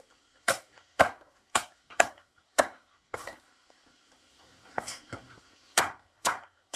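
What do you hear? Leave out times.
Large knife chopping down through a pumpkin onto a wooden board, cutting it into slices.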